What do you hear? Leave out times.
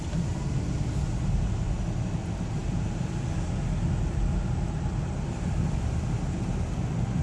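Steady rumble and hiss of a car driving in heavy rain, heard from inside the cabin: engine and road rumble under the wash of wet tyres and rain on the car.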